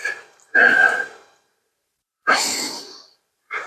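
A person's heavy breathing, several breaths about a second apart.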